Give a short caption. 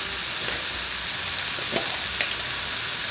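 Ground chili paste for sambal balado sizzling steadily in oil in a wok over a gas flame, with scattered small pops and crackles.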